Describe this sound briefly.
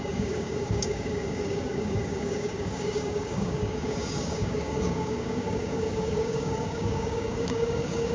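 E353 series limited express electric train running at speed, heard from inside a passenger car: a steady rumble of wheels on rail with a steady hum and scattered clicks.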